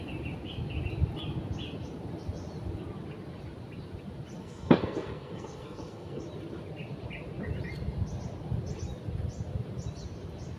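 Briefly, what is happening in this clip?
Birds chirping in short bursts over a steady low outdoor background.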